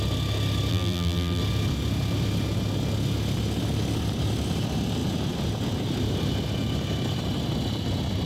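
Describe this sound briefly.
Engine of a small gas-powered buggy running as it drives along a paved street, giving a steady low hum with a faint whine that drifts slowly up and down in pitch.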